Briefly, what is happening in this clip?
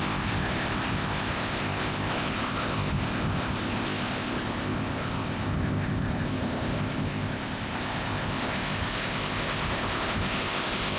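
Ocean surf breaking over rocks below a cliff.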